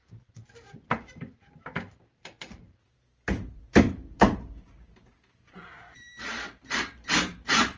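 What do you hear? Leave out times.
Scattered knocks and taps of softwood blocks being shifted and wedged into place.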